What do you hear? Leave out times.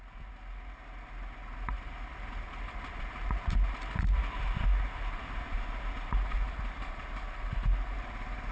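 Motorcycle riding along a dirt road.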